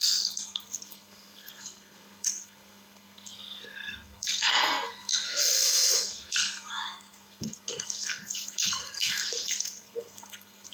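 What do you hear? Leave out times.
Close-miked wet eating sounds of rice and fish curry eaten by hand: a string of short smacks and clicks of chewing and lip-smacking, with a few louder, longer mouth sounds.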